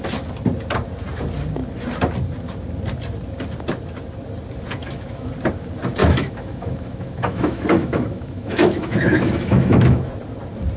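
Scattered knocks and clunks of a person rummaging about a room while searching for something, sparse at first and turning into a busier, louder cluster near the end.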